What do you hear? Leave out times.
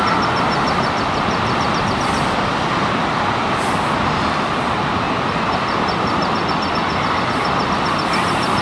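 Steady noise of wind and sea at a common guillemot breeding ledge.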